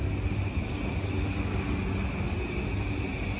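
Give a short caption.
JR East E235 series 1000 electric multiple unit pulling into the station and slowing alongside the platform.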